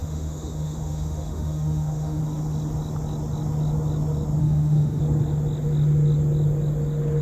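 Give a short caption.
Insects chirping outdoors in a fast, even pulse.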